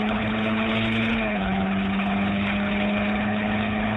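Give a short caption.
Open-wheel single-seater race car engine heard onboard at high revs.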